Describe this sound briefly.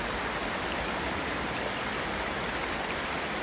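Steady, even rush of water from a thin waterfall spilling down a rock face into a forest stream.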